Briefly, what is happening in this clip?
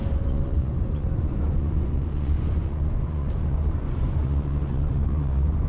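Wind buffeting the camera microphone.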